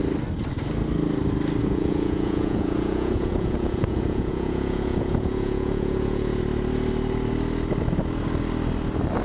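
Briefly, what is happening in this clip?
ATV engine running as the quad is ridden along a dirt trail, its note shifting up and down with the throttle.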